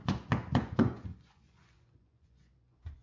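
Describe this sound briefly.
Hardwood flooring boards being tapped into place by hand, sharp wooden knocks: a quick run of about seven, a pause.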